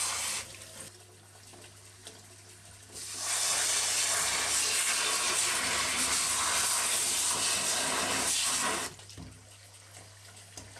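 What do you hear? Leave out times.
Garden hose spray head spraying water onto a plant's root ball to rinse off the peat substrate, a steady hiss.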